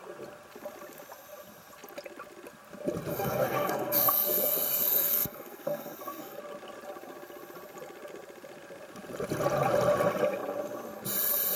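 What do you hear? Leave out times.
Scuba breathing through a regulator underwater.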